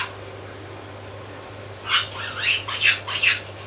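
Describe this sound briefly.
Short, high-pitched animal calls like chirps or squeaks, coming in clusters with scattered single calls between, over a steady low hum.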